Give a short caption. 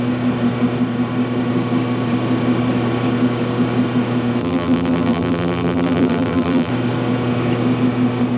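Monarch engine lathe running at a steady speed, a constant hum from its motor and gearing.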